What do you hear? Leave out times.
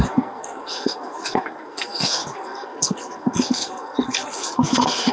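Footsteps on a stony, leaf-covered trail.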